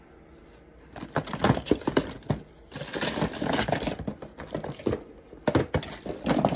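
Close, loud handling noise: rustling with many clicks and clatters of small objects being rummaged through, starting about half a second in.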